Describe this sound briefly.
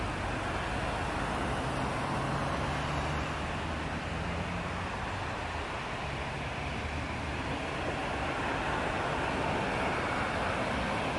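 Jet airliner engine noise.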